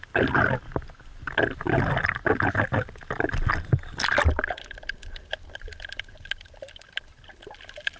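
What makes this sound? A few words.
underwater water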